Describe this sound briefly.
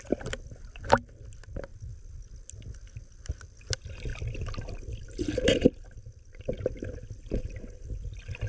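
Muffled underwater sound from a camera held beneath the surface: a low rumble of moving water, with many scattered sharp clicks and knocks.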